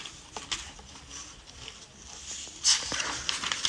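Hands handling a hardcover notebook: a few soft taps, then about three seconds in a louder rustle with small ticks as the cover and pages are turned.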